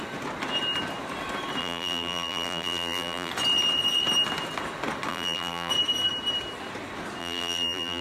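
Miniature ride-on train rolling along its track with a steady rumble, its wheels giving about five short high-pitched squeals, the loudest about four seconds in.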